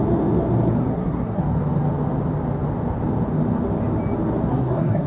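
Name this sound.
police car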